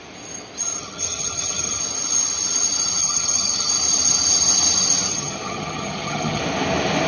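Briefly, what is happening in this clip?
Passenger train hauled by an EP09 electric locomotive passing through the station.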